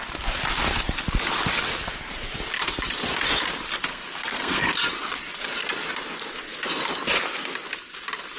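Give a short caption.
Footsteps and the tyres of a pushed motorcycle crunching over dry leaf litter and twigs: an irregular run of crackles and rustles.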